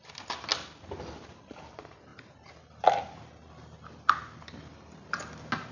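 Hands handling an electric fan motor's capacitor and wiring: a few scattered clicks and knocks, the sharpest about two and a half and four seconds in, with several more near the end.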